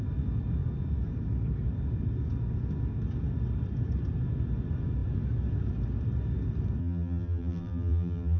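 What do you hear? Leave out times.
Cabin drone of an ATR 72-600 in flight: the steady low rumble and hum of its twin Pratt & Whitney Canada PW127-series turboprop engines and propellers, heard from inside the passenger cabin.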